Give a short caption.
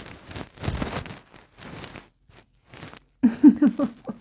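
Rustling and crinkling in several bursts.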